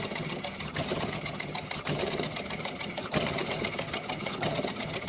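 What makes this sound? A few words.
model engine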